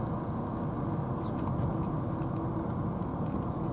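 Steady low background rumble, with faint clicks from cats eating out of plastic food trays and a short high bird chirp about one and a half seconds in.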